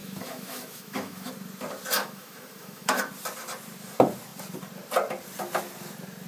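Scattered scrapes, rubs and small knocks against the metal of an old PC case, the loudest a sharp knock about four seconds in, over a low steady hum.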